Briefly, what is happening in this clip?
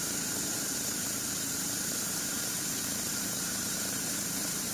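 Band sawmill running steadily, its band blade cutting lengthwise through a squared block of wet teak, a constant machine drone with a high whine.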